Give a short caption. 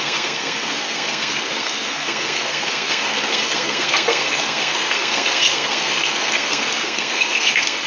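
Fenugreek seeds sizzling in hot oil in a clay pot as they are tempered.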